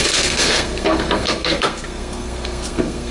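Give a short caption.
Clear plastic parts bag being opened and handled.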